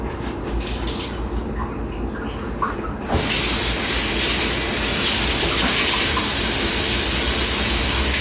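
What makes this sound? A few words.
water tap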